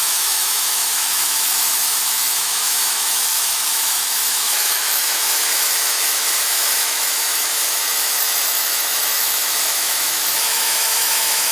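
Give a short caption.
Electric drill, mounted horizontally as a mini lathe, running steadily with a whine. It sands wood against a disc in the chuck and bores into a wood block.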